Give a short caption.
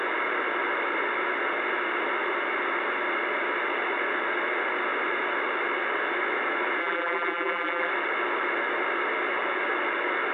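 Steady static hiss from a Uniden Bearcat CB radio's speaker, with the channel open and no one talking.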